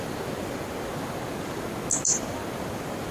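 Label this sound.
click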